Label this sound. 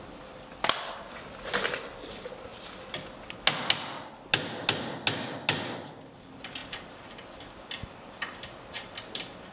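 hammer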